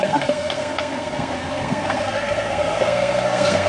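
A van's engine held at high revs as it tries to pull away in deep snow, its drive wheels spinning: a faint, steady whine at one pitch that grows slightly louder toward the end.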